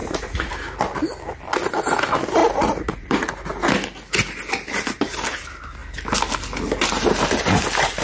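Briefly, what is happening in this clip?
Cardboard microphone box and its paper and plastic packing being handled and unpacked by hand: irregular crinkling and rustling with scattered light knocks and scrapes.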